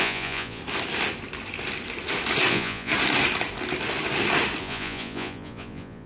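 Rustling and crinkling of suit fabric being handled, with two louder crackles about two and a half seconds in, fading away near the end.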